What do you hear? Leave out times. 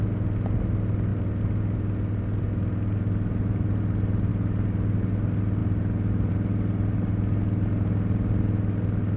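A 2024 Harley-Davidson Street Bob 114's Milwaukee-Eight V-twin running through Cobra Neighbor Hater slip-on mufflers.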